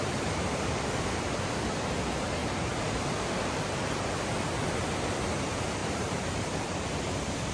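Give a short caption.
Class 6 whitewater rapids of the Niagara River rushing: a dense, steady noise of churning water with no let-up.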